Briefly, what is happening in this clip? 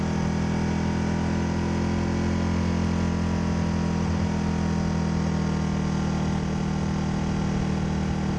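Motorcycle engine heard from on board while riding, with wind rush over the bike.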